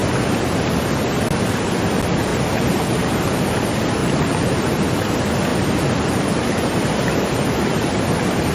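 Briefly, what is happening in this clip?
Waterfall: a steady, unbroken rush of falling water, fullest in the low-middle range, with no let-up or change.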